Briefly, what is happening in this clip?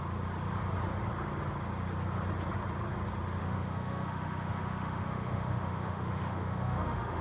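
Heizohack HM 8-500K woodchipper and the tractor powering it running steadily under load, chipping logs fed in by a crane grapple.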